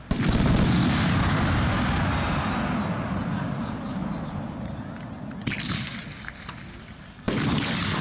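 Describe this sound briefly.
Professional fireworks display.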